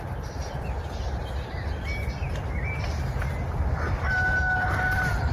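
A rooster crowing once, faintly: one held call about four seconds in, after a few short high bird chirps, over a steady low rumble.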